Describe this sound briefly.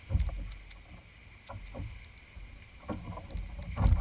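Fishing kayak on moving water: water slapping the hull and irregular low thumps and knocks.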